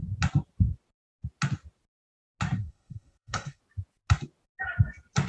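About a dozen short clicks and taps at irregular spacing, the sound of someone working at a computer desk, with a brief faint squeak about four and a half seconds in.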